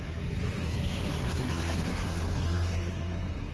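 Street traffic: a steady low rumble of engines and tyres, swelling as a vehicle passes close by in the middle and then easing off.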